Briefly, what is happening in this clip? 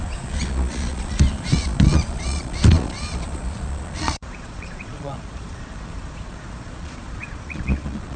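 Hands and feet thudding on an inflatable air track as a gymnast tumbles along it, the thuds coming in loose clusters of several strikes. Birds call faintly in the background.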